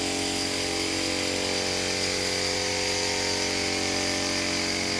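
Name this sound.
spray gun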